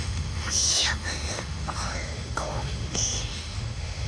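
A young boy whispering close to the microphone in breathy, hissy syllables, loudest about a second in, over a steady low rumble.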